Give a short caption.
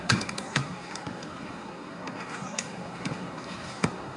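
Irregular light clicks and taps as an Asus PN61 mini PC's motherboard is wiggled by hand against its case while being worked free.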